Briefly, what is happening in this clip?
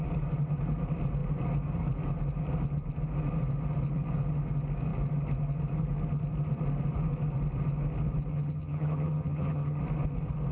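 Steady wind and road noise from a camera moving along with the riders, under a constant low hum.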